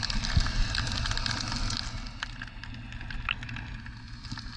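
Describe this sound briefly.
Water sloshing and gurgling close to the microphone, with scattered sharp clicks and a faint crackle throughout.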